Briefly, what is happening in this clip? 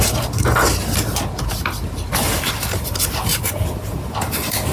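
Paper being cut and handled on a wooden desk: scattered rustles and snips.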